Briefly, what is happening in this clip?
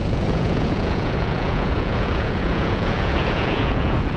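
A go-kart engine running steadily at racing speed, with a constant rush of wind noise over the microphone.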